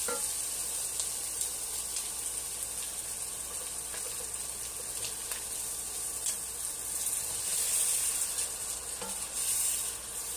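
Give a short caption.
Diced meat, mushrooms and onions sizzling as they fry in an enamelled cast-iron pan, with a wooden spoon stirring and clicking against the pan.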